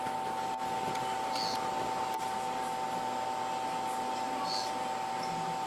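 A male Ranitomeya amazonica poison dart frog calling: two short, high buzzing calls about three seconds apart. They are faint beside a loud steady hum from a fan or other vivarium equipment.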